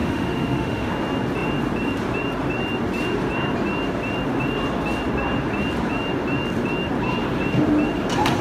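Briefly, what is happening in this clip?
Steady din of woodworking machinery running on a veneer factory floor.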